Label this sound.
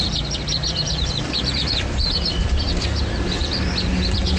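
birds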